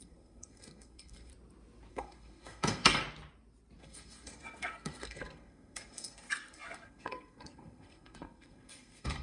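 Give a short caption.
Kitchenware being handled: scattered light knocks and clinks of dishes and utensils.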